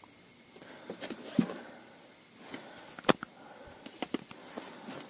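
Rustling and scattered light clicks and taps of hands handling small ice-fishing rods on the ice. A single sharp click about three seconds in is the loudest.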